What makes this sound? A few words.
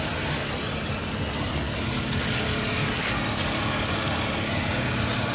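engine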